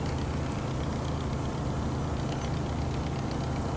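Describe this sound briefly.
An engine running steadily in the background as a low drone.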